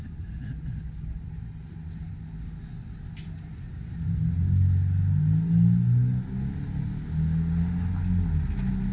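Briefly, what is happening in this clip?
A car driving past on the street.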